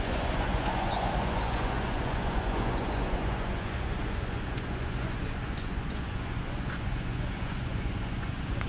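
Steady outdoor background noise with a low rumble, broken by a few faint sharp ticks.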